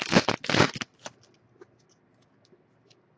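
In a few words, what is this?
card pack wrapper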